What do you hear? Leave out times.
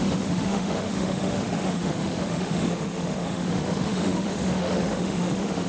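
The electric motor and propeller of an Art-Tech Diamond 2500 RC powered glider running at a steady drone, picked up by a camera riding on the plane, with airflow rushing over the microphone.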